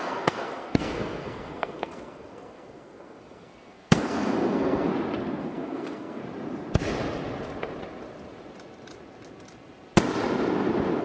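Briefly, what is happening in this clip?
Aerial firework shells bursting overhead.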